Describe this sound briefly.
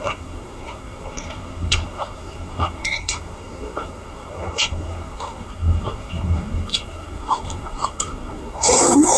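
Close-miked eating sounds of a person eating rice noodles and boiled chicken: soft chewing and scattered small mouth clicks and smacks.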